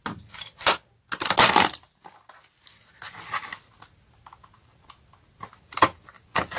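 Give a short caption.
Plastic snaps, clicks and short scrapes as a tablet's plastic back shell is pried apart by hand, its clips letting go; the sounds come one after another at uneven intervals, some sharp and loud.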